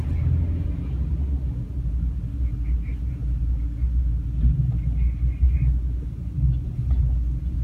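Steady low rumble of a moving car heard from inside its cabin, the road and running gear noise of a car travelling behind a recovery truck.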